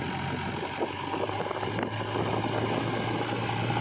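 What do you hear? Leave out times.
JCB 3DX backhoe loader's diesel engine working under load as the front loader bucket pushes into the soil and scoops up earth.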